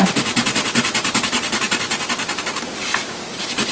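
Bic Mark-It felt-tip marker scratching faintly in quick, even strokes as it colours in a canvas sticker, with one small tick about three seconds in.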